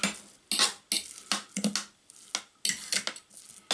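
Metal fork clicking and scraping against the plastic bowl of a food processor while stirring minced sausage meat, in irregular short strokes about three or four times a second at most.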